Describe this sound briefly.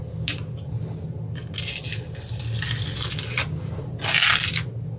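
Glass bead gel being spread over a stencil with a hand-held applicator: a series of short, irregular gritty scraping strokes, some louder than others, over a steady low hum.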